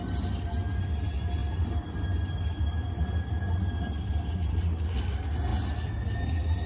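Valley Metro light rail train passing close by: a steady deep rumble with a thin high whine that slowly rises in pitch.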